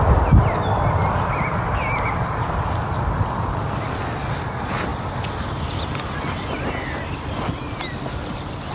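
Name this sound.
pasture ambience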